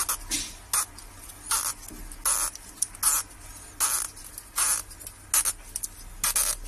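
Stretch-release battery adhesive strip peeling out from under a Xiaomi Mi 8 Lite battery as it is wound onto a screwdriver shaft, giving short hissing, tearing bursts roughly every three-quarters of a second over a steady low hum.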